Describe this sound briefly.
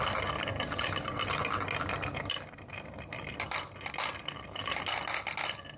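Glass marbles rolling along the serpentine grooves of carved wooden marble-run boards, with a continuous rolling rumble broken by many sharp clicks and clinks as they hit the groove walls and each other. Marbles also clink as they drop into a plastic toy dump truck's bed.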